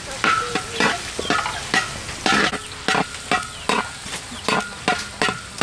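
A long-handled steel spatula scrapes around a large wok, stirring minced garlic as it sizzles in hot oil. The strokes come about twice a second.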